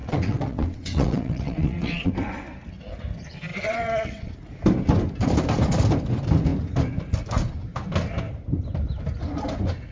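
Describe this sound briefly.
Sheep and lambs bleating.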